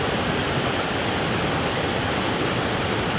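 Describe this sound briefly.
Steady rain falling during a thunderstorm, an even hiss with no thunder or other distinct events.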